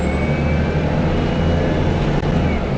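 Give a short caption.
Cabin sound of a Volvo B12BLEA city bus under way: its rear-mounted Volvo DH12E turbocharged six-cylinder diesel drives through a Voith DIWA automatic gearbox, and the low engine drone shifts in pitch several times.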